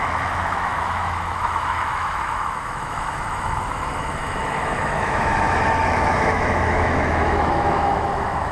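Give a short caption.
Road traffic passing close by.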